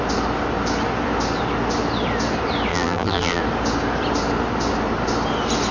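Wild birds calling in the background: a steady series of short, high notes about two or three a second, with a few downslurred whistles in the middle. A steady low background noise runs underneath.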